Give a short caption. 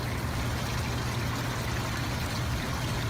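Water spilling steadily over a small stacked-stone waterfall into a garden pond, with a steady low hum beneath it.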